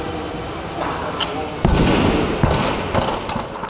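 Loaded barbell with rubber bumper plates dropped onto a wooden lifting platform after a snatch: a heavy thud about two seconds in, then a smaller bounce under a second later.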